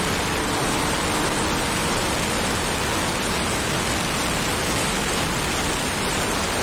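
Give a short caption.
Steady wind rushing over the microphone of a motorcycle riding at highway speed, with a faint low engine hum coming and going underneath.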